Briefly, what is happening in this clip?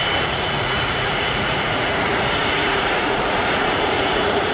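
Airbus A330-243's two Rolls-Royce Trent 700 turbofan engines at taxi power as the airliner rolls past, a steady jet rumble and whine.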